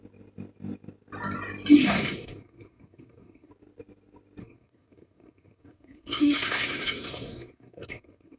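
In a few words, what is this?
sewing machine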